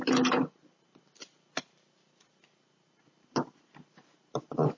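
Scattered sharp clicks and taps as a plastic gallon milk jug and duct tape strips are handled on a tabletop, about six in all, with a cluster near the end. A brief vocal sound comes at the very start.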